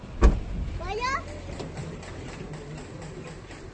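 A car door shutting with a single thump about half a second in, followed by a brief high-pitched voice and a low steady rumble.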